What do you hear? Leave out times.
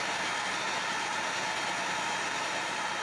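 Handheld embossing heat tool running with a steady, even whir from its fan as it blows hot air onto watercolour paper, melting silver embossing powder into raised lines.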